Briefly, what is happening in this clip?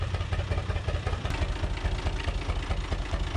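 UTB 445 tractor's diesel engine running steadily with an even low rumble, its pitch neither rising nor falling.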